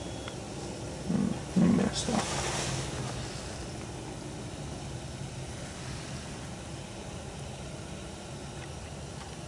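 A hunting rifle fired from inside a fabric ground blind about two seconds in: a loud, clipped shot with a lesser thump just before it and a brief hiss after. Steady low background noise follows.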